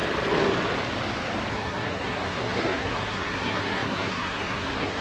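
Small stream cascading over rocks: steady rushing, splashing water.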